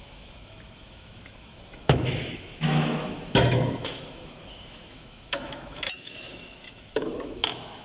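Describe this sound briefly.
Metal motorcycle fork parts being handled on a steel workbench as the fork spring and guide are taken out.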